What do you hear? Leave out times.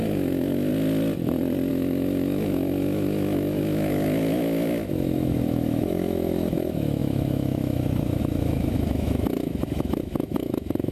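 Husqvarna TE single-cylinder four-stroke dirt bike engine, heard from the rider's helmet, running continuously and rising and falling in pitch as the throttle is opened and closed.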